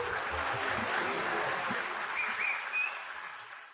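Audience applauding at the end of a live big-band number, with a brief faint whistle about two and a half seconds in; the applause fades out to silence near the end.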